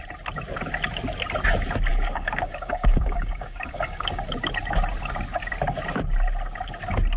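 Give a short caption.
Kayak paddling.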